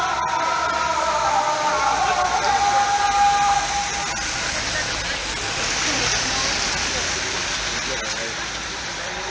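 A muezzin's call to prayer (azan): one wavering sung phrase with long held notes that fades out about three and a half seconds in. Beneath it and after it, the steady hubbub of a busy street with low traffic rumble.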